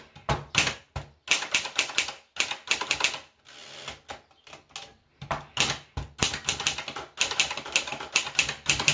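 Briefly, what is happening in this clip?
Deutsche Underwood portable typewriter being typed on: rapid runs of typebars striking the platen.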